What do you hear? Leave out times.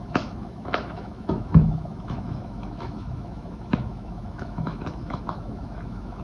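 Rubber bands being stretched and wrapped around bunched fabric: scattered small snaps and clicks.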